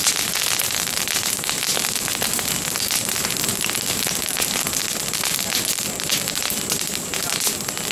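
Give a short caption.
Dry vegetation burning in a peat-land fire, crackling with a dense, irregular run of sharp pops and snaps.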